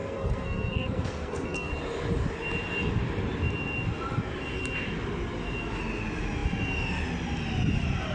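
Helsinki metro train rumbling, with a high beep repeating about once a second and, near the end, a motor whine falling in pitch.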